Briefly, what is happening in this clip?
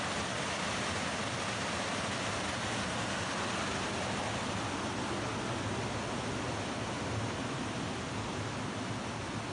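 A small waterfall pouring over a rock ledge into a pool makes a steady rushing of falling water.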